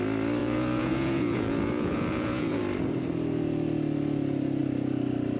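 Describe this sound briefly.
Yamaha YFZ450R sport quad's single-cylinder four-stroke engine under way, revving up and easing off.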